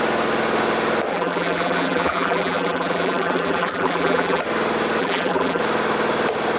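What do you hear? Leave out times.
Irregular sharp knocks of a large knife striking a wooden chopping block as giant trevally fillet is cut into chunks, over a steady motor hum with a constant drone.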